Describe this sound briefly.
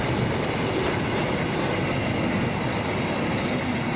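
Container freight train's wagons rolling past close by.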